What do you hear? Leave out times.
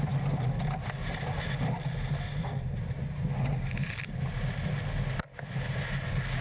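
Subaru WRX engine running hard under acceleration as the car is driven on a dirt rally course.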